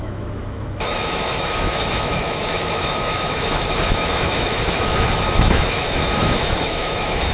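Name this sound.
jet engine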